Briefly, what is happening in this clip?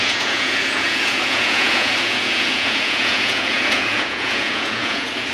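Many industrial sewing machines running at once, a steady mechanical din.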